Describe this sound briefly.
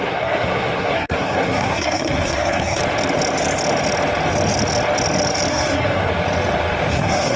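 Belt-driven wood lathe running while a turning chisel scrapes and cuts into a spinning guava-root blank: a steady rasping scrape over the machine's constant hum.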